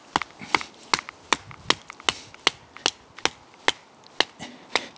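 A baton striking the spine of a QSP Bison D2-steel knife, driving the blade down through a dry, knotty black spruce stick to split it. It makes a steady run of sharp knocks, about two and a half a second, which stop shortly before the end.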